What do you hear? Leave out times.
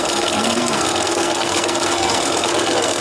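Bernina B 335 domestic sewing machine stitching at a steady speed.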